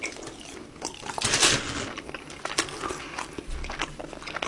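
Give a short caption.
Close-miked biting and chewing of KFC Double Down fried chicken, the breading crunching and crackling with wet mouth sounds.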